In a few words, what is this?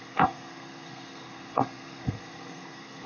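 click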